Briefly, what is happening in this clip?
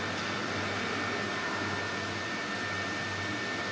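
MS3020K12 desktop CNC engraving router's stepper motors jogging the gantry along the X axis at fast jog speed: a steady mechanical whine and hum that starts at once and holds even.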